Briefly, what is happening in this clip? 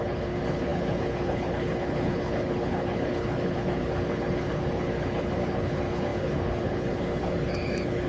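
Epilog laser engraver running while its head engraves across a knife blade: a steady machine hum with several constant tones and no change in level.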